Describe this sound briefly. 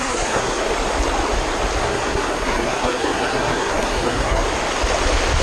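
Shallow creek water running steadily over rocks.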